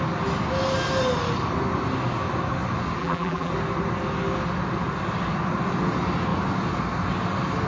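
Automatic tunnel car wash heard from inside the car: a steady low rumble of the wash machinery with water and the cloth curtains washing over the windshield. There is one sharp knock just after the start.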